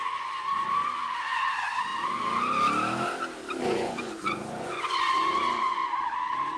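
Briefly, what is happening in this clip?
Chevrolet Camaro spinning donuts.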